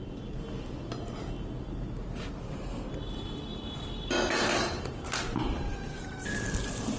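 Metal pans being handled on a gas stove: a clatter of knocks about halfway through, then two more sharp knocks. After that a faint steady sizzle of the egg batter cooking in butter in a non-stick pan.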